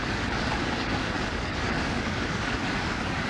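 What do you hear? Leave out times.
Double-stack container freight train approaching and rolling past.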